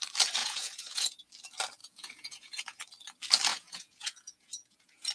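Scattered light clicks and small metallic rattles of earrings on their display cards being picked up and handled.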